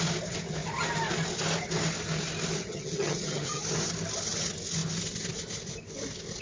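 Coloured pencil scratching and rubbing on paper as an area is shaded in with short back-and-forth strokes, over a low steady hum.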